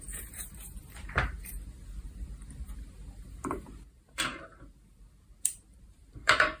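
A few faint handling sounds from embroidery work: short taps and rustles as a hand sets down a spool of thread and brushes over linen stretched in an embroidery hoop. The loudest rustle comes about six and a half seconds in.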